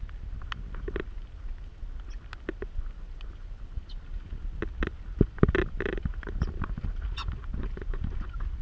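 Pheasant poults, about eight weeks old, moving about inside stacked plastic poultry crates: a stream of irregular small taps, clicks and scrapes from their feet and beaks on the crate floors and sides, busiest about halfway through.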